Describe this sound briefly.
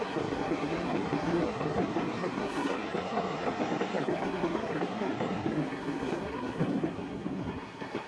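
R62A subway train running on steel rails, its wheels clattering over the rail joints with scattered sharp clicks.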